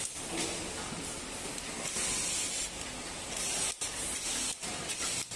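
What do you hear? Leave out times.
Bottling-line noise.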